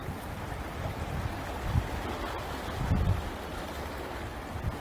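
Seashore ambience: a steady wash of small waves lapping against a rocky shore, with wind buffeting the microphone in irregular low gusts.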